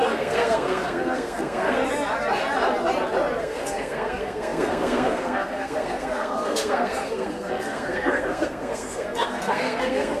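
Indistinct chatter of an audience, several people talking at once.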